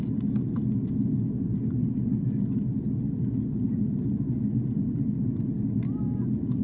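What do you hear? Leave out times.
Airbus A330 cabin noise in cruise: a steady, loud, low rush that does not change.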